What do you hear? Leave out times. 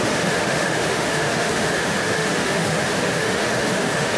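Steady rainfall, an even dense hiss, with a faint steady high tone underneath.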